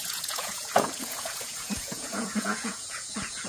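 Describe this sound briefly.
Dry palm-leaf thatch rustling and crackling as bundles of it are handled and dragged over the ground. A few sharp knocks of wood or bamboo fall among the rustling.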